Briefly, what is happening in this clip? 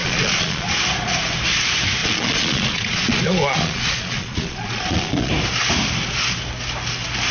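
Busy fish-stall sounds: indistinct voices, plastic bags rustling and a few sharp knocks as fish are handled and bagged, over a steady low hum.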